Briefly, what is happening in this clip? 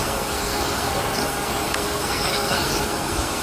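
Outdoor ambience.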